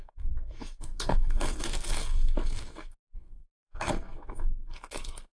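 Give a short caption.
Cardboard trading-card hobby box being torn open and its foil-wrapped packs pulled out.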